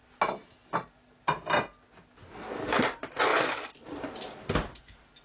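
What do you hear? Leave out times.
Kitchen clatter.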